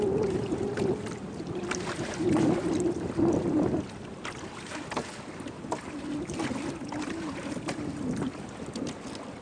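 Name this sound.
boat motor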